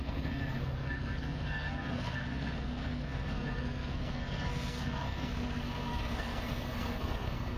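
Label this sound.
freight train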